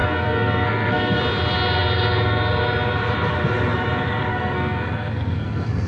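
Diesel locomotive air horn sounding a sustained multi-note chord over the low, steady rumble of a passing BNSF double-stack intermodal freight train. The horn fades about five seconds in and sounds again near the end.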